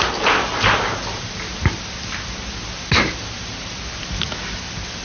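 The last few claps of a brief round of audience applause die away. A couple of isolated sharp knocks follow, the loudest about three seconds in.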